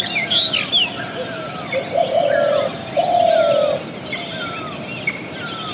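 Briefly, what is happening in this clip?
Several forest birds calling.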